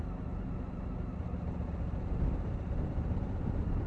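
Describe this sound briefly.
Honda Africa Twin 1000 parallel-twin engine running at a steady cruising speed, its even low note under a steady rush of wind and road noise.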